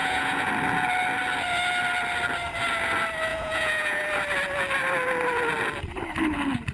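Zip line trolley pulley running along the steel cable: a loud whine over a rushing hiss, its pitch falling steadily as the rider slows on the approach to the landing platform, then fading out near the end.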